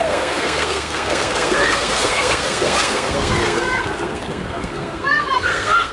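Pool water splashing and sloshing steadily as small children paddle about in inflatable swim rings, with children's voices over it.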